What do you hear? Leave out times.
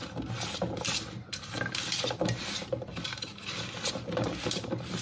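Oiled raw potato wedges being tossed and spread by hand on a metal baking tray: irregular soft knocks and scrapes as the pieces slide and bump against the tray and each other.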